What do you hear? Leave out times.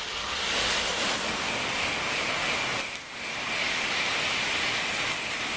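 Non-stop Nozomi Shinkansen bullet train passing through the station at speed.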